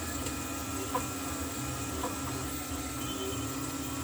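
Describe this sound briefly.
Belt-driven delta 3D printer running a print.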